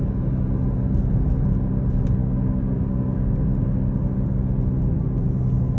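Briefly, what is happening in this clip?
Steady low rumble of a car's engine and road noise heard from inside the cabin while driving.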